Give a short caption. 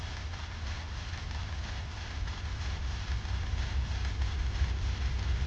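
Hand file rasping on a steel knife blank, filing the tang shoulders even against a file guide, over a steady low hum.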